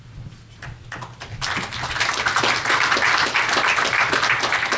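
Audience applauding: scattered clapping starts about one and a half seconds in and swells into steady applause.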